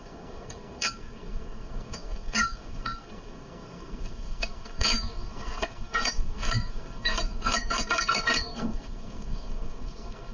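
Metal VGT vanes and unison ring clinking inside a 6.0 Powerstroke turbo's turbine housing as they are fitted by hand. Sharp metallic clinks, each with a brief ring: a few spread out at first, then a quick run of them in the second half.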